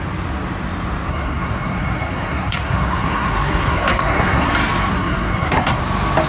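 Steady low rumble of road traffic, with a few sharp clinks of stainless-steel tins and utensils being handled on a steel counter.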